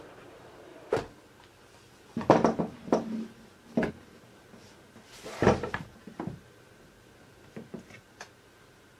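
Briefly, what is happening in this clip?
Cardboard iPhone box being opened and handled: a series of light knocks, taps and short scrapes of the card lid and base.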